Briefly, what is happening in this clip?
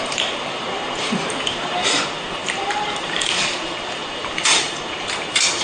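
Cooked crab being cracked and pulled apart by hand and eaten: a string of sharp, irregular cracks and clicks of shell.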